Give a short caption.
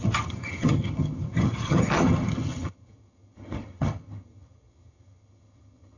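Heavy ash firewood rounds being rolled and set down in a pickup truck's bed: a run of hollow wooden thuds and knocks against the bed and tailgate.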